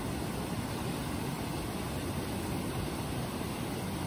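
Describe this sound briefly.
Waterfall pouring over rocks: a loud, steady rush of white water.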